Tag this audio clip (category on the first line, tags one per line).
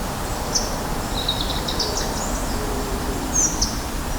Soundscapes > Nature
data-to-sound
soundscape
modified-soundscape
phenological-recording
artistic-intervention
natural-soundscape
field-recording
raspberry-pi
sound-installation
Dendrophone
alice-holt-forest
nature
weather-data